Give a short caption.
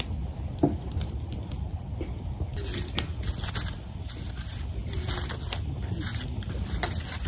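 Firewood burning in a campfire, crackling with scattered sharp pops over a low steady rumble, mixed with light scraping and rustling from something handled close by.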